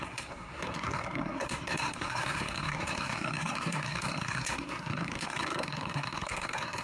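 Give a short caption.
Two Beyblade Burst spinning tops whirring in a red plastic stadium, with a dozen or so sharp clacks as they collide with each other and the stadium walls.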